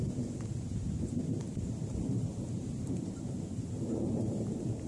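Thunder rumbling low and continuously, swelling about four seconds in, with rain falling.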